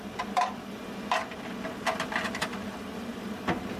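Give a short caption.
Hamburg steak patties frying in oil in a nonstick frying pan.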